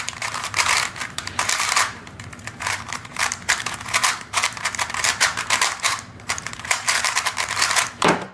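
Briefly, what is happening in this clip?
A 3x3 speedcube, a Fangshi ShuangRen V2, being turned very fast by hand.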